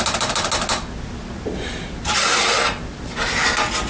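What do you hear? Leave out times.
Steel saw-set gauge (a "spider") ticking and rocking against the teeth of a one-man crosscut saw blade as it is checked for set.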